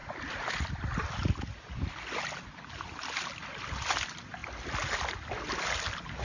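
Bare feet wading through ankle-deep floodwater on a paved street, a splash with each step a little under once a second. Wind rumbles on the microphone underneath.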